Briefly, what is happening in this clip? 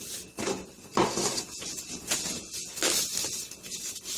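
Intermittent handling sounds: scattered sharp clicks and light knocks with patches of rustling, irregular and without any steady rhythm.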